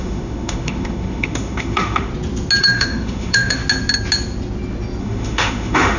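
A stirring rod clinking against a glass beaker while the troche base is stirred: a run of sharp ringing clinks about two and a half to four seconds in, with lighter taps around them, then a single dull knock near the end.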